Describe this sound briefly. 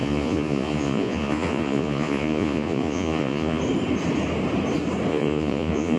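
Metro train running between stations, heard from inside the passenger car: a loud, steady running rumble of the car on the rails in the tunnel.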